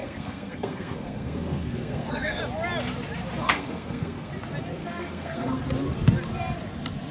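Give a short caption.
Distant, unintelligible shouts and calls from players and people along the touchline of a soccer field, coming in short bursts over a steady outdoor background.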